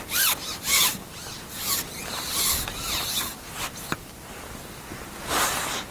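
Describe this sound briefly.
A carbon fishing pole sliding through the angler's hands and against a waterproof jacket sleeve as it is fed back out.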